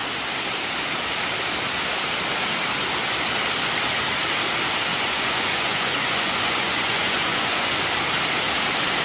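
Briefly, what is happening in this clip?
Waterfall.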